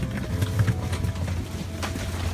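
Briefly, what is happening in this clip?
Airliner cabin during boarding: a steady low hum with scattered clicks and knocks from passengers and luggage moving along the aisle.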